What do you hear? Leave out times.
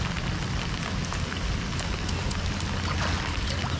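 Heavy rain falling steadily, with many separate drops ticking close by, over a steady low hum.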